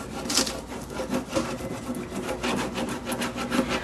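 Soft, quick, irregular rubbing strokes: a décor transfer sheet being rubbed down onto a painted board to make the design release.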